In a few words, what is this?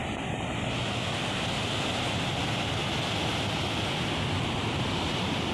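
water flow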